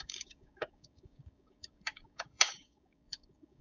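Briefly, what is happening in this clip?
A 5 mm T-handle Allen wrench loosening the steel mounting bolts of a Tektro hydraulic disc brake caliper: a scattered series of small metallic clicks and clinks.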